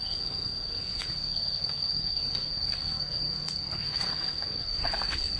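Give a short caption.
Insects singing one steady, unbroken high-pitched tone, with scattered short clicks and rustles over it.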